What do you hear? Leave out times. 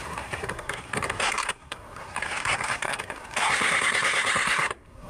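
ICS M4 airsoft electric gun firing, heard close up.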